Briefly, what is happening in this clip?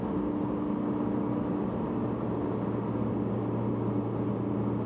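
Steady engine hum and tyre noise heard from inside a moving car's cabin.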